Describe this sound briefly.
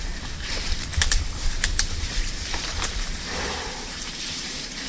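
Mountain bike riding over a leaf-covered dirt trail: low rumble of the tyres and the bike moving, with wind on the microphone.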